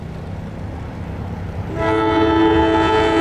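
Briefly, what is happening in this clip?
Diesel locomotive of a passenger train approaching: a low engine and rail rumble grows louder.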